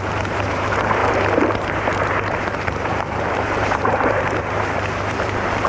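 Campfire crackling and hissing steadily, over a constant low hum.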